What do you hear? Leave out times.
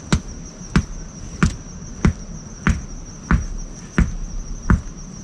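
A steady, high-pitched insect drone.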